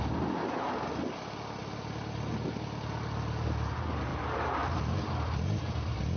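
Exhaust note of a 1968 Morris Minor's A-series four-cylinder engine running, heard at the tailpipe. The revs sag about a second in, then rise again, with a couple of short climbs in pitch in the second half.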